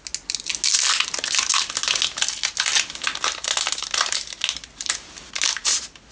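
Foil wrapper of a Pokémon Crimson Invasion booster pack crinkling and tearing as it is opened by hand, in irregular crackles that are loudest about half a second in, then lighter rustling as the cards are pulled out.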